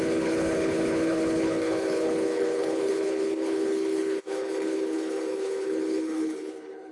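Steam locomotive C57 135's whistle giving one long blast: several low tones sounding together over a hiss, held steady for about six and a half seconds before dying away near the end.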